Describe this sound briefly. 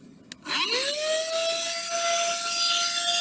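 Handheld car vacuum cleaner powered from the jump starter's DC socket.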